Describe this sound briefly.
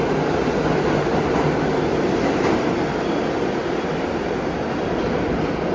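R62A subway train pulling out of the station.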